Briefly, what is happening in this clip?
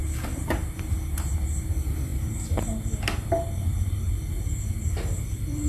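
Crickets chirping in an even, pulsing rhythm over a steady low hum, with scattered light clicks and knocks and a few brief fragments of voices.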